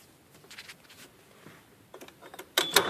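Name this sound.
excavator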